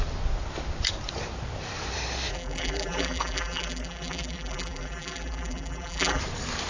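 Comfrey leaves rustling as they are grabbed and pulled by hand, with two sharp snaps, one about half a second in and one near the end. A low rumble at the start dies away after about a second.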